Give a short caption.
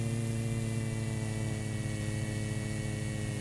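Quadcopter drone's motors and propellers running steadily, heard from the drone's own camera as a loud multi-tone hum and whine.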